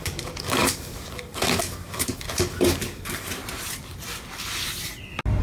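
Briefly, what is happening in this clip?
Handling sounds of a sickle blade being wiped clean with a cloth.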